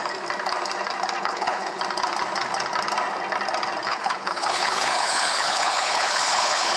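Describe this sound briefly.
Gas-fired flame effects of the Mirage volcano show, crackling and hissing.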